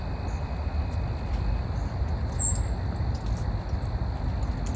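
Fire burning a mud-caked plush stuffed animal, with scattered faint crackles over a steady low rumble.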